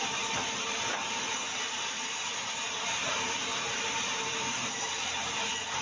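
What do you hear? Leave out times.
Sawmill band saw running steadily while logs are pushed through it and ripped lengthwise.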